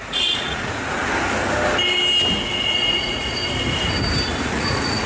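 Street traffic noise with vehicle horns: a short toot under half a second in, a longer one about one and a half seconds in that lasts about half a second, and another short toot near the end.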